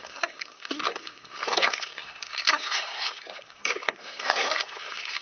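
Steel ladle stirring mutton pieces and yogurt in a metal pot: wet sloshing and squelching, with the ladle repeatedly knocking and scraping against the pot, louder from about one and a half seconds in.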